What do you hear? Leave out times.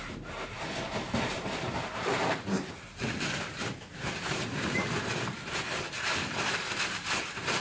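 Paper towel rustling and rubbing as a solvent-cleaned ball bearing is wiped dry by hand.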